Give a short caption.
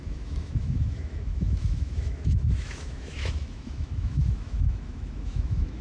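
Wind buffeting the microphone: an uneven, gusty low rumble that comes and goes, with a light rustle now and then.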